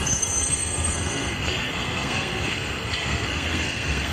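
Steady, loud heavy-vehicle running noise, with a few thin high tones just after the start.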